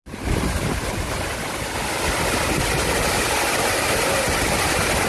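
Waterfall rushing steadily over rock into a pool, cutting in after a brief moment of silence.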